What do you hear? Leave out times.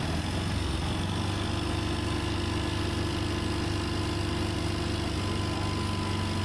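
An engine idling steadily with a low hum.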